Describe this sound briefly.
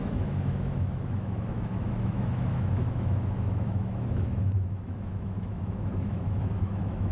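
Engine of a moving vehicle running under way, with wind and road noise.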